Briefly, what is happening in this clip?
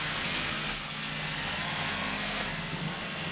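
Four small gearmotors of a homemade RC car running as it drives over floor tiles: a steady whir over a low hum.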